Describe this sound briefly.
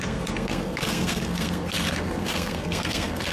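Foil-lined plastic snack wrapper crinkling, and a crunchy granola bar snapping and crumbling as it is broken into pieces by hand, giving a quick irregular run of dry crackles.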